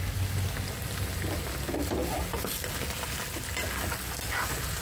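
Chunks of meat sizzling in a black iron karahi over a gas flame, stirred with a steel spoon that scrapes and clinks against the pan several times.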